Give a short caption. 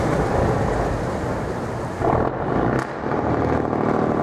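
Ice-breaking tug's engine running steadily with a low hum, over a rough churning noise as the hull pushes through broken river ice.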